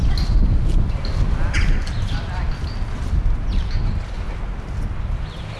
Poznan, Jana III Sobieskiego housing estate - insulation workers
construction workers during their duties on a scaffolding, putting up insulation material on the building. drilling, lifting things, hammering, power cutting, talking.